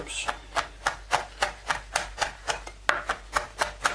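Santoku knife finely chopping dried chili on a plastic cutting board: a steady, even tapping of the blade on the board, about four strokes a second.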